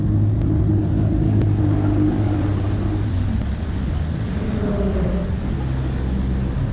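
Ford Focus race car engines idling inside a pit garage, a steady low drone with a slight rise in pitch about four and a half seconds in.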